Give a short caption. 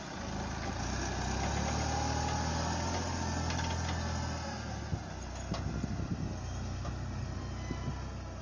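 Farm tractor's diesel engine working a front loader through sand, its revs rising and falling again and again as the bucket pushes and lifts. A wavering whine runs above the engine.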